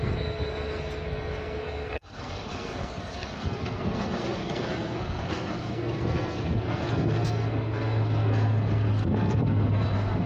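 A heavy engine's low drone that grows steadily louder over the second half. The sound cuts out abruptly for a moment about one and a half seconds in.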